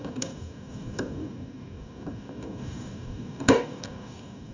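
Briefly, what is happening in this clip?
Small steel hand tool clicking and tapping against the metal parts of a homemade radial engine's crankshaft and master rod as it is worked in a small hole.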